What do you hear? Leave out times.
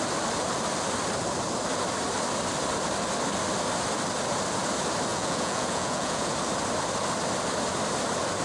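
Small waterfalls and a shallow stream cascading over rocks, making a steady rush of water.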